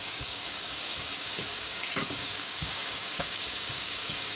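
Sliced red onions sizzling steadily in hot oil in a stainless steel pan, with a few light knocks of a wooden spatula stirring them.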